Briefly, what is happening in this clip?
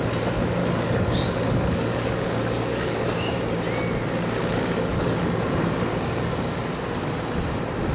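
Heavy diesel engines of a rock-laden tipper truck and a Hyundai tracked excavator working hard together, the excavator pushing on the truck's load with its bucket to shove the stuck truck up the slope. A loud, steady engine drone with a few short knocks.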